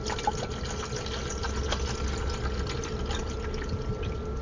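Water poured from a large plastic bottle into a small kettle, splashing and trickling. A steady hum runs underneath.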